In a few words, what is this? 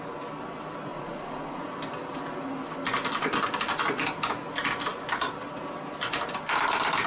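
keyboard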